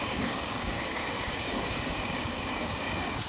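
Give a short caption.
Oxy-LPG cutting torch hissing steadily as it cuts through thick steel bucket plate.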